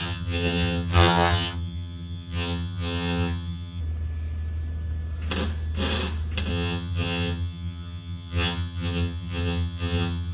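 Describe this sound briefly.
TIG welding arc on steel with a steady low hum, broken by short hissing, crackling bursts at irregular intervals as filler rod is fed into the weld.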